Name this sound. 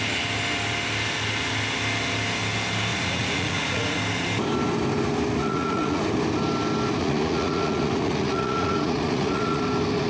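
reversing alarm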